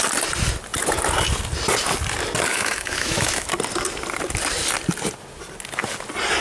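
Boots scrambling over gritty granite and loose gravel: irregular crunching and scraping steps on rock.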